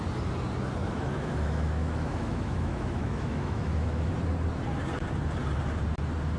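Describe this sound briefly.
Steady traffic noise from a busy highway: a loud low rumble of passing vehicles under a constant hiss.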